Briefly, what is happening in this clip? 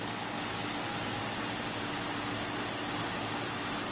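Outdoor condenser unit of a 1999 Arcoaire 3-ton central air conditioner with a Copeland scroll compressor, running steadily just after starting up. An even fan rush with a steady hum in it.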